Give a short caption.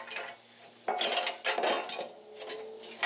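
Tools clinking and knocking on metal suspension bolts under a car, a long series of sharp irregular clicks.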